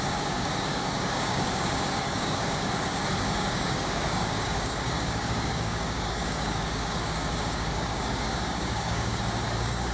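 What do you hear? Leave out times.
Steady drone of a light aircraft's engine and propeller with rushing airflow, heard from inside the cockpit.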